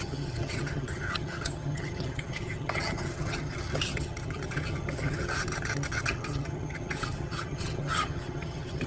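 Hands handling a small paperboard nail-polish box: the tuck flap is opened and the box slid apart, giving soft rubbing and scraping of cardboard with scattered small clicks.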